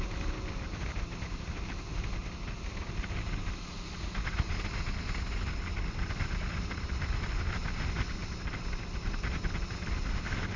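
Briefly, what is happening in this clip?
Motorboat running under way: a steady engine drone over water rushing and spraying along the hull, with wind buffeting the microphone.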